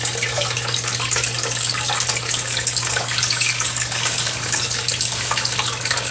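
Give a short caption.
Aquarium filter outflow splashing and trickling steadily into a turtle tub, with a low steady hum underneath.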